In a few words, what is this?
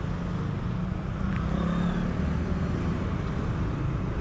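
motorcycle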